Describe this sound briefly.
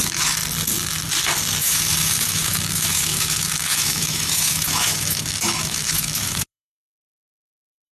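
Curry leaves being dry-roasted and stirred in a metal kadai with a metal spatula, which scrapes and clicks against the pan over a low steady hum.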